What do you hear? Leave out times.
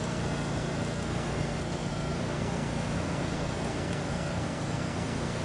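Stick-welding arc crackling steadily as the electrode burns along a steel plate, over the steady drone of an engine running nearby.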